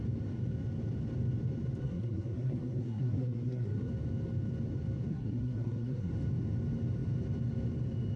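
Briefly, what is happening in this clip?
Steady cabin drone of a Boeing 737-700's CFM56-7B jet engines during the climb after takeoff: a low hum with several steady tones over a rush of noise.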